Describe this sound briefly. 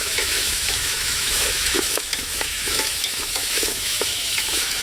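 Chicken sizzling as it is stir-fried in a pot.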